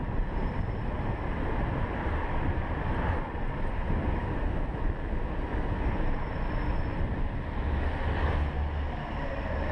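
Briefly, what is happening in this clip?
Electric scooter riding at speed: wind rushing over the microphone and tyre rumble, with a faint whine from the electric motor that rises and falls with speed.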